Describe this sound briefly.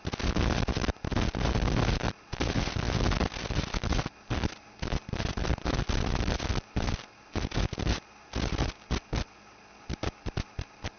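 Analog 5.8 GHz FPV video receiver's audio output hissing with static that cuts in and out in bursts and rapid crackles, with quieter stretches of faint steady hum between them. The static is the sign of the radio link fading, as the picture breaks up at the same moments.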